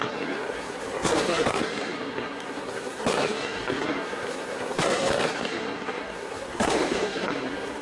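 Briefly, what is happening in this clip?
30 mm-calibre fireworks battery (Argento 'Veronika') firing shot after shot.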